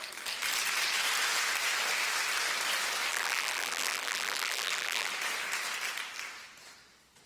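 Audience applauding, loud for about six seconds, then dying away about seven seconds in.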